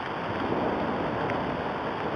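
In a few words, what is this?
rain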